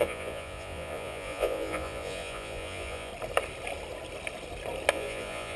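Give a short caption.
Underwater pool ambience: a steady hiss with many sharp, scattered clicks and knocks, the sound of underwater hockey play (sticks, puck and players on the tiled pool floor) carrying through the water.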